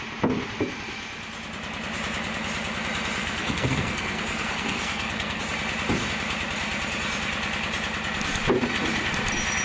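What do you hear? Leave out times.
An engine idling steadily, with a series of dull, irregular wooden knocks as timber beams are handled and set down.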